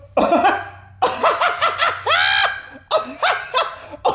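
A person laughing in a series of short bursts, one longer gliding laugh about halfway through.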